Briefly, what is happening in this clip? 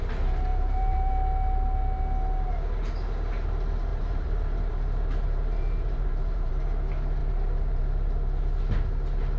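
Double-decker bus engine and drivetrain heard from inside.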